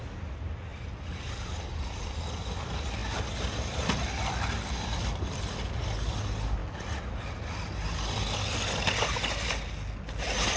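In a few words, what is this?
rc car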